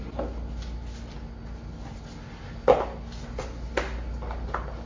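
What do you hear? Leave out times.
Floor mop being worked over a ceramic tile floor: faint scuffing with a few soft knocks, over a low steady hum.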